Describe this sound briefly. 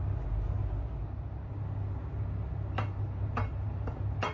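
Rice being scooped out of a rice cooker's inner pot onto a ceramic plate.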